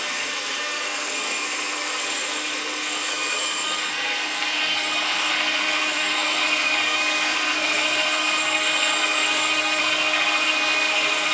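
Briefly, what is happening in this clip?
Vintage 1960s Philips HR1170 stand food mixer running, its electric motor giving a steady whine as the twin beaters turn through the mixture in the bowl.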